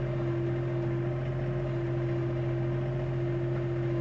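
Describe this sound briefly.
Compact loader tractor's engine running at a steady, unchanging throttle as the tractor drives along.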